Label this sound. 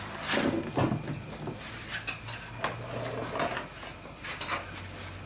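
pot lid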